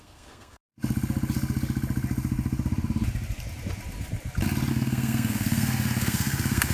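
Motorcycle engine running close to the microphone, with a fast, even pulse. It cuts in abruptly about half a second in and eases off briefly around three and a half seconds in before pulling again.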